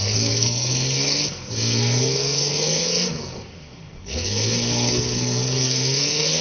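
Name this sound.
SUV engine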